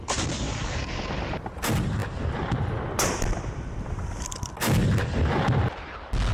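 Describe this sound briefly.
Artillery fire and shell explosions.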